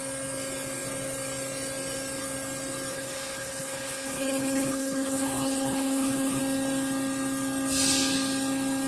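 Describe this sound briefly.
Horizontal mandrel CNC tube bending machine running with a steady hum.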